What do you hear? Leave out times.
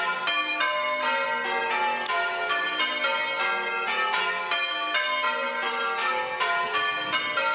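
Church tower bells rung full circle by ringers pulling ropes: a steady, loud stream of strikes, one bell after another in repeated descending runs, the notes overlapping as they ring on.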